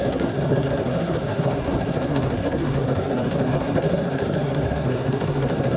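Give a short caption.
Electric domestic sewing machine running steadily at an even speed, stitching a straight line of grid stitching through fabric pieces on soluble film.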